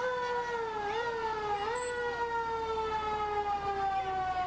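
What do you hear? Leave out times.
Fire engine siren wailing as the truck passes.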